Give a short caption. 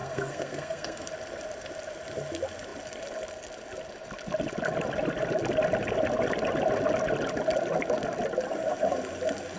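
Underwater.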